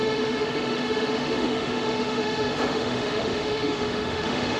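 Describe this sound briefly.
Steady drone of print-shop machinery running, a blend of several constant tones that holds the same pitch and pace throughout.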